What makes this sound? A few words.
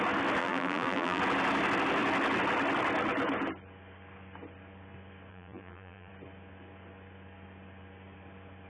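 sewing machine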